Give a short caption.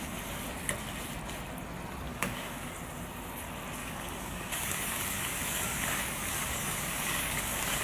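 Kimchi and diced meat sizzling in a hot frying pan as they are stirred with a spatula.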